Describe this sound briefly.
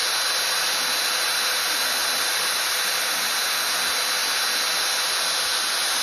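CNC router spindle running at speed.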